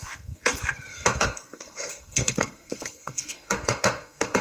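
Cooking utensils clinking and knocking against a metal pot in a quick, irregular run of sharp strokes, about fifteen in all.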